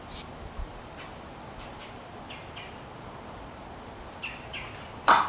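Small birds chirping in scattered short, high calls over a steady background hum, with one louder, sharp sound near the end.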